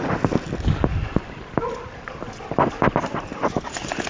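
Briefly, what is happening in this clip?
Irregular clicks and crunches of steps on gravel as a black Labrador moves about with a tennis ball.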